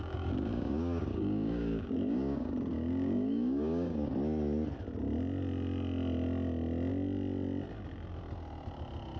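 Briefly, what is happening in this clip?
Beta enduro motorcycle engine revving in repeated bursts under load on a steep rocky climb, its pitch rising and falling over and over.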